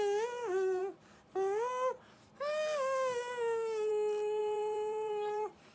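A man's wordless, high-pitched falsetto voice: two short notes stepping down, a short rising note, then one long note held steady for about three seconds.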